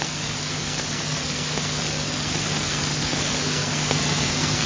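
Steady hiss with a low steady hum under it, slowly growing louder.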